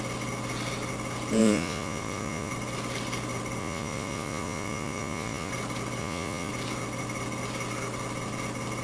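Steady mechanical hum with a constant low drone and a faint high whine. About one and a half seconds in comes one short voice sound.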